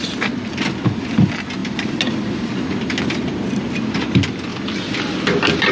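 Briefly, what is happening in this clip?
Wind buffeting the microphone in a steady rumble, with scattered small clicks and a couple of knocks as the coffee tamper and espresso portafilter are handled.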